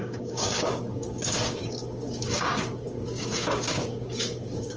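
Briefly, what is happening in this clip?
Chef's knife chopping cabbage into thin shreds on a cutting board.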